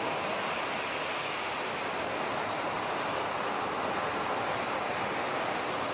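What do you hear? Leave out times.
Jet airliner engines running steadily: an even rushing noise with a faint high whine, holding the same level throughout.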